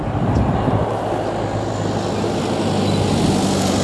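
Lockheed P-3 Orion's four Allison T56 turboprop engines passing low overhead: a steady, loud propeller hum with a rushing noise above it.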